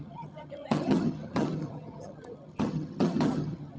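Aerial fireworks bursting overhead: four sharp, loud bangs, about a second in, again half a second later, and a close pair near the end, with crackle between them.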